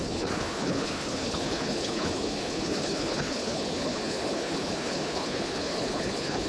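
Steady rush of water pouring over a low concrete dam spillway and churning in the whitewater below.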